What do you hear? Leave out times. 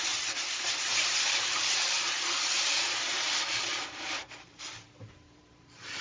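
Sponge with coarse salt grains scrubbed hard back and forth over a stainless steel sink, a fast gritty rubbing.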